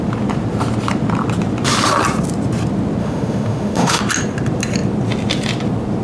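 A short crinkly rustle of packaging about two seconds in. Then a quick cluster of sharp plastic clicks as a small green plastic toy capsule is pressed and snapped open with the thumbs.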